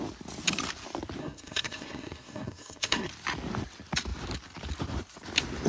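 Skis sliding and crunching through deep powder snow, with an uneven series of short crunches and knocks from strides and pole plants. Near the end a brief pitched sound drops quickly in pitch and is the loudest moment.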